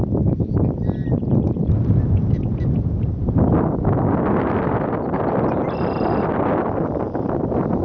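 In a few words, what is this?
wind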